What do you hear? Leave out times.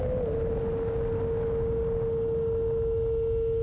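Onboard sound of an FMS Futura's 80mm electric ducted fan in flight: a steady high whine over rushing wind noise.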